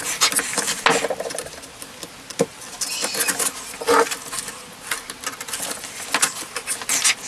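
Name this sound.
file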